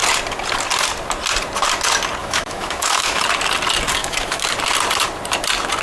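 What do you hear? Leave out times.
Irregular small clicks and taps of tools and small hard objects being handled on a workbench, while a new blade for a hobby knife is looked for.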